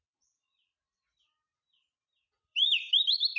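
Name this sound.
thrush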